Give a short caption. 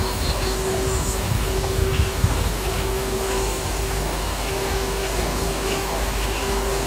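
Level crossing warning bell sounding a steady, slightly pulsing tone that warns of an approaching train, with small birds chirping.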